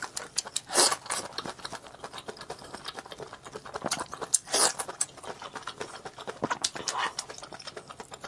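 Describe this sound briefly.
Close-miked chewing and mouth sounds of a person eating spicy chili-oil squid and enoki mushrooms: irregular short smacks and clicks, with a few louder bites.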